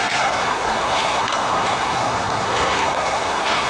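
Footsteps walking slowly over rough ground strewn with wood chips and debris: a few faint crunches roughly a second apart over a low steady hiss.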